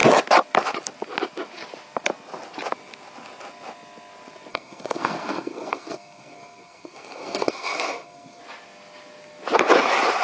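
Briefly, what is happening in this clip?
Footsteps and shoe scuffs with rustling handling noise from someone walking around, in four short bursts with a few sharp clicks between them.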